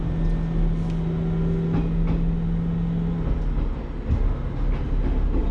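Noto Railway diesel railcar running on the line: a low rumble and a steady hum that stops about three and a half seconds in, with wheels clicking over rail joints and points.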